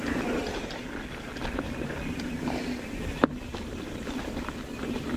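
Mountain bike rolling downhill on dirt singletrack: steady tyre rumble with small rattles and clicks from the bike, and one sharp knock about three and a half seconds in.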